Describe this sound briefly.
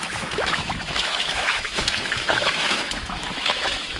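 Wind buffeting the microphone with a fluctuating low rumble, and many short rustles and clicks scattered through it.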